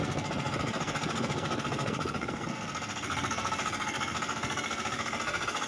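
A small engine on the fishing boat running steadily, making a loud, rapid, even chugging beat.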